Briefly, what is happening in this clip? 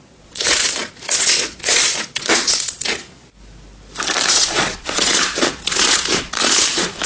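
Hands working slime: plastic film crinkling as it is pressed over a mound of slime.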